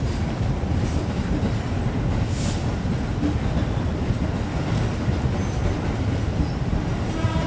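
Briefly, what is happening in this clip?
A rake of passenger coaches being shunted past over yard tracks: a steady low rumble of wheels on rail with three brief sharp noises.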